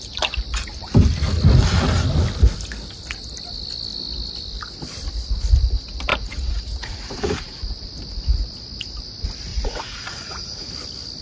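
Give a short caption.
Canoe being paddled: irregular paddle strokes with water swishing and dripping, and occasional knocks of the paddle against the canoe's hull. A steady high-pitched hum runs underneath.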